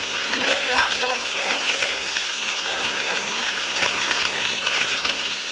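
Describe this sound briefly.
Motorized plastic toy train running along plastic track, heard from a camera riding on the train.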